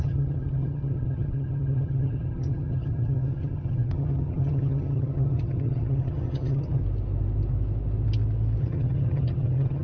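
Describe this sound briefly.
Steady low rumble of a car's engine and road noise heard from inside the cabin while driving, with a few changes in the engine note and scattered faint clicks.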